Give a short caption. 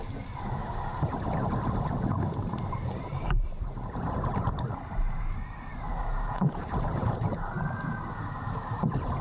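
Underwater sound of a scuba diver's breathing.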